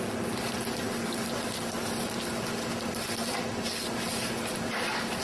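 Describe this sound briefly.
Bamboo sushi rolling mat handled and pressed by gloved hands.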